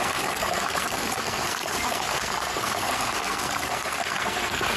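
Whole turkey deep-frying in a pot of hot peanut oil (about 350 °F): a steady, dense sizzle full of small crackles and pops.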